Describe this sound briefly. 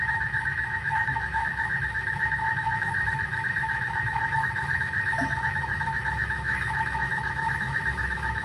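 A steady hum with a constant high tone over a low rumble, unchanging throughout.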